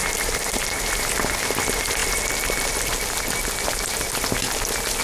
[pl] Smażenie jajecznicy na maśle
V4V
[eng] Frying scrambled eggs in butter
V4V rulez